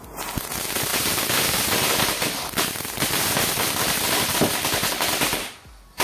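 Diwali anar (flower-pot firework fountain) spraying sparks: a loud hissing rush full of rapid crackles, lasting about five seconds, then a single sharp bang near the end.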